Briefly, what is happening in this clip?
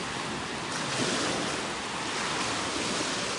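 Small waves breaking and washing up on a sandy beach.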